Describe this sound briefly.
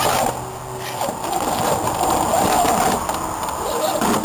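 Electric Axial AX10 rock crawler working over rocks.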